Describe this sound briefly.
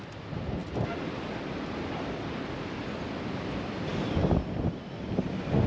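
Wind buffeting the microphone on a ferry's open deck at sea, over a steady rush of sea water.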